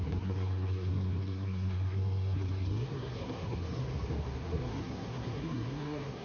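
Mud drag racing vehicle engines running at the start line. A steady low engine drone gives way about two and a half seconds in to a rising, higher engine note that then holds steady.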